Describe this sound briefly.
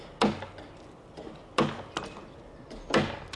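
Axe chopping into a green-timber cruck blade as it is hand-hewn.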